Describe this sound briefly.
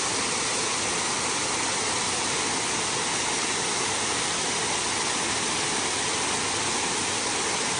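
Amruthadhara waterfall: water pouring over rock in a steady rush, the falls running at low flow.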